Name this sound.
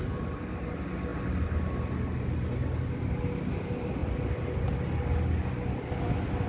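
car horn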